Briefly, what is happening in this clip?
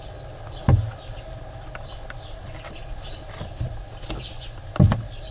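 Irregular knocks and taps as barn owl chicks step and shuffle about on the floor and against the walls of a plywood nest box.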